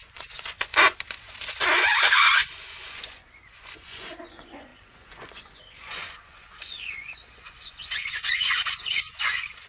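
Sheets of expanded polystyrene squeaking and scraping as they are pierced and pulled through, among scattered clicks and knocks. The loudest scrape comes about one and a half seconds in, and a run of squeals and scraping comes near the end.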